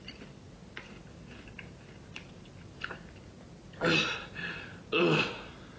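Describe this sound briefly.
A person eating popcorn: faint, scattered crunching chews.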